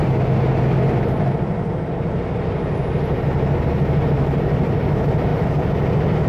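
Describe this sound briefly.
Kenworth W900L semi truck's diesel engine running under way at highway speed with road noise. Its low drone eases off and picks up again a few times.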